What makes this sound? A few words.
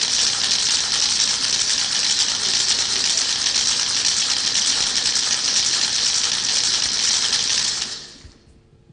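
applause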